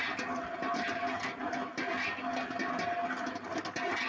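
Commercial planetary stand mixer running, its dough hook kneading donut dough in a steel bowl: a steady motor hum with recurring knocks as the dough turns against the bowl.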